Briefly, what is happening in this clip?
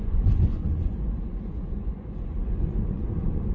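Car driving: a steady low rumble of engine and road noise.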